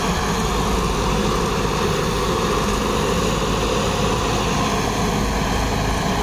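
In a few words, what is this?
tractor engine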